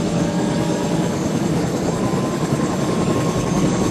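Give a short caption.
Helicopter running, heard from inside the cabin with a door open: a dense, steady rush of rotor and engine noise.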